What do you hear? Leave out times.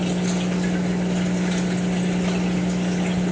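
Aquarium pump running with a steady hum, over water trickling and pouring through the tank's circulation.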